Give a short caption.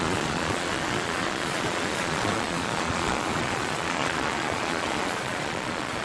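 Sea surf washing steadily on the shore, a continuous rush of waves that swells and eases slowly.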